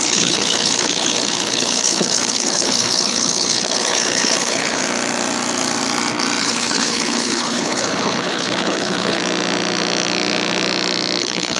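Wood moulding machine running and cutting, a steady machine drone with a dense cutting hiss as its feed rollers drive a timber strip past the cutter heads, with a slight change in tone about seven and a half seconds in.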